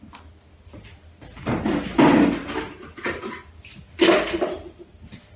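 Household handling noise out of shot: knocks and rustling as things are moved about. It comes in two bouts, the first and loudest about two seconds in, a shorter one about four seconds in.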